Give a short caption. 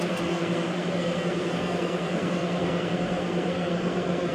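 Steady machine hum over an even rush of air, like a fan running; it holds unchanged throughout.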